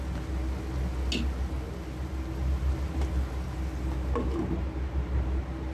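Two sharp clicks about three seconds apart over a steady low hum; the second click rings on briefly.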